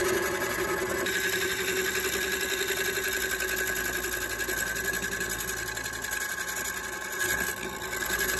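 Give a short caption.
Wood lathe motor running with a steady hum and whine while a hand-held turning chisel scrapes and cuts into the inside of a spinning wooden vessel. The cutting noise drops out briefly a few times.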